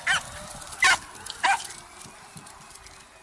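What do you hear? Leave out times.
Small white terrier barking excitedly while chasing a radio-controlled speedboat.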